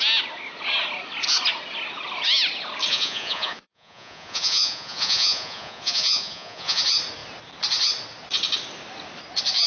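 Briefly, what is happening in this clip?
Burmese shrike calling: first a run of varied chattering notes.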